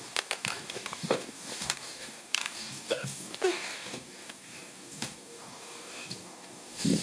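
Handling noise from a handheld phone being carried: scattered knocks and rustles, with a few short squeaks around the middle and one louder rustling thump near the end.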